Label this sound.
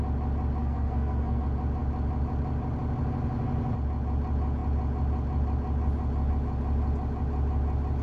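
bus engine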